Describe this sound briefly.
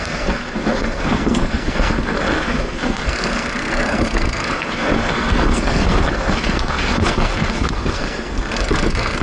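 Giant Reign Advanced Pro 29 mountain bike ridden over rough singletrack: a continuous rush of tyres rolling on rock and grit, with scattered sharp clicks and knocks from the bike.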